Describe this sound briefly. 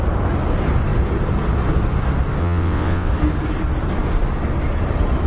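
Railroad tank cars of a slow freight train rolling past, a steady rumble and clatter of steel wheels on the rails.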